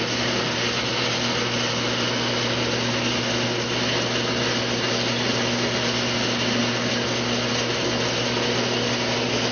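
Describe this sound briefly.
Steady hum and water-circulation noise of a saltwater reef aquarium's pumps, with a few constant tones over an even hiss.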